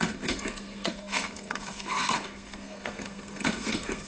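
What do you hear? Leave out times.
Irregular plastic clicks and knocks as a plug is handled and pushed into a wall socket.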